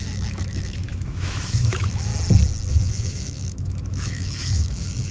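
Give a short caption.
Handling noise in a plastic fishing kayak while an angler plays a hooked fish on rod and reel: a steady low hum under stretches of hiss, with a few dull knocks.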